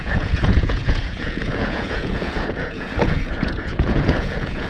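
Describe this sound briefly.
Mountain bike running fast down a dirt forest singletrack: wind buffets the microphone over the rumble of tyres on dirt and leaves, with frequent short knocks and rattles from the bike over bumps.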